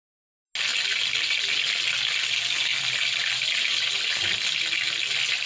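Breaded chicken pieces deep-frying in hot oil in a wok: a steady sizzle that starts about a second in after a moment of silence and cuts off just before the end.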